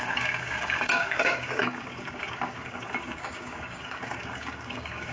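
Chicken drumsticks frying in oil in a steel pan on a low flame, with a few sharp metallic clinks about a second in as a glass lid is set on the pan.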